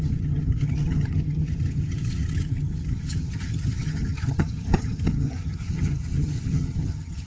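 Mountain bike descending a rocky dirt trail at speed: wind rumbling on the microphone, tyres crunching over dirt and loose gravel, and the bike rattling over bumps. A cluster of sharper knocks about four and a half seconds in.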